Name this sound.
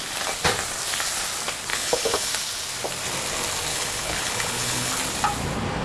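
wok frying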